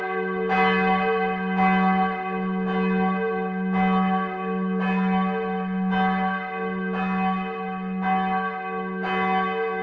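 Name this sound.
church bell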